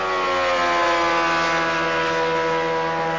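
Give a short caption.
Honda RA272's 1.5-litre V12 racing engine at high revs, its note falling slowly in pitch as the car runs past.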